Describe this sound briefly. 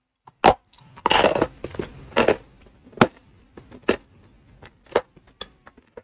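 Edible chalk (ayilo) crunching as it is chewed.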